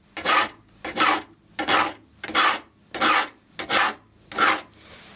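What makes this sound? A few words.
saw file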